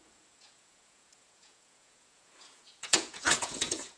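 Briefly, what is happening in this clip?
Cats pawing and batting at a sliding glass door through the glass: scattered light taps and clicks of paws on the pane.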